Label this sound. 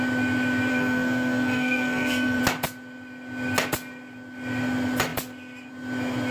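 nail gun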